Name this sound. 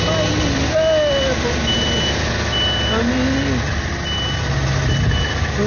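boom lift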